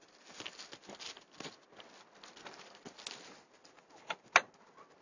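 Rustling, crackling handling noise against the camera's microphone, with scattered clicks and one sharp knock about four seconds in.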